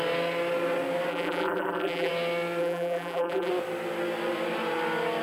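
Several IndyCars passing in a group at racing speed, their 2.2-litre twin-turbo V6 engines running at high revs. Their pitches overlap and slide slowly up and down as the cars go by.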